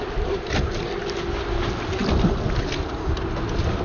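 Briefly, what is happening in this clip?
Wind buffeting the microphone on a boat, with scattered clicks and knocks as a bass is fought and netted.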